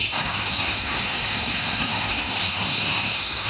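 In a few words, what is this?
tattoo machine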